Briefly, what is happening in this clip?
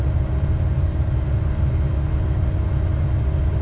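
Heavy diesel engine of logging equipment running steadily: a constant low drone with a faint steady tone above it.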